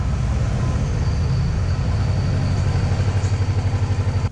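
Royal Enfield Thunderbird 500 single-cylinder motorcycle engine running with a regular low beat as the bike pulls up and idles, then switched off about four and a half seconds in, cutting out suddenly.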